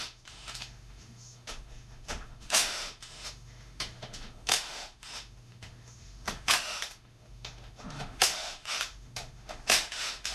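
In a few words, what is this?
impact driver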